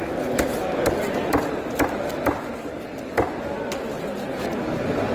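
A large knife chopping through a fish into a wooden block, cutting it into steaks: sharp knocks about two a second, then slower, with a last knock near the end, over steady market hubbub.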